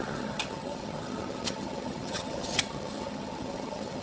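Teflon thread-seal tape being wound by hand onto a small brass pipe fitting: a few light clicks and ticks of tape and fitting being handled, over a steady background hum.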